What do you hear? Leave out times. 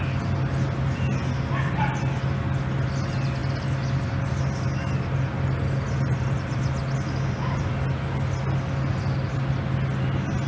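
Boeing 747 (VC-25A Air Force One) jet engines running steadily at taxi power, a constant rumble with a steady mid-pitched tone. Faint high chirps come now and then.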